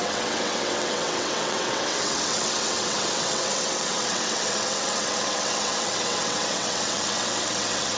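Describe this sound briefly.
Wood-Mizer LT70 band sawmill running steadily on its diesel engine.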